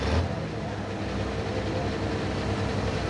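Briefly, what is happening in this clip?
Turbocharged diesel engine of a Hot Farm class pulling tractor at full throttle under load, its pitch sagging slowly, with a high turbo whistle.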